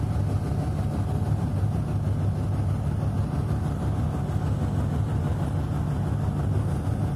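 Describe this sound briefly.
Boat's engine running steadily: a constant low hum that does not change, under an even rushing noise.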